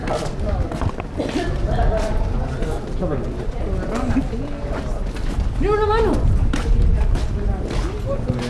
Sound effects > Human sounds and actions
20250326 CaminataSonoraSantAndreu Humans Steps Complex
Urban Ambience Recording in collab with La Sagrera Institute, Barcelona, January 2025. Using a Zoom H-1 Recorder.